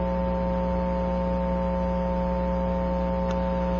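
Steady electrical mains hum, a set of constant tones over faint hiss, with one faint click about three and a half seconds in.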